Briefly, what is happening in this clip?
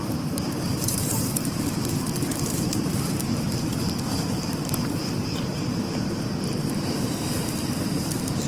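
Steady high buzzing of insects over a low, even rumble, with scattered faint clicks.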